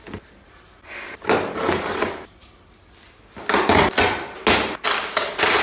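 Cardboard packaging being handled and opened by hand: scrapes and rustles, loudest in the last two seconds.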